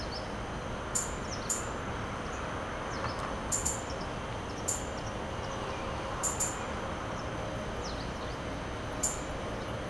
M. K. Čiurlionio g., Kaunas, Lithuania - Train station - near a train getting ready to leave
Long recording of a train station atmosphere. The train is getting ready to leave, periodically producing various sounds. A few people go by, entering or exiting the train. At the end, an old man takes a phone call near the recorder. Recorded with ZOOM H5.